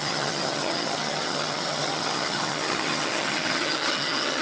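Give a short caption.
Model railway trains running on the layout: the steady whirr of small electric motors with wheels clicking over rail joints now and then.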